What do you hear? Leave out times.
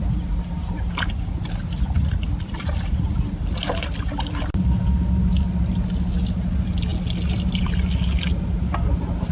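Shallow muddy water trickling and splashing as hands work in it, with scattered light clicks and knocks over a steady low rumble.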